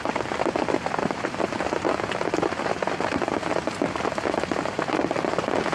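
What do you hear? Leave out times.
Steady rain pattering, a dense mass of small drops, with the crackle of a small wood campfire heating a kettle mixed in.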